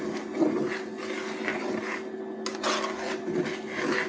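Metal spoon stirring a watery lentil and turnip curry in an aluminium pot: soft irregular swishing and scraping of liquid and spoon, over a steady low hum from the electric cooktop.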